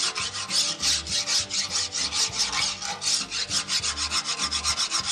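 Flat metal file rasping in quick, steady strokes along the steel rail of a chainsaw bar clamped in a vise, stopping abruptly near the end. The rail is being filed level because one side stands higher than the other.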